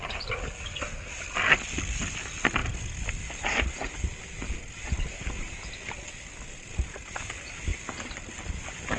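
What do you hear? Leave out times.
Mountain bike riding over a rocky trail: tyres rolling and crunching over rock and dirt, with the bike knocking and rattling over the bumps.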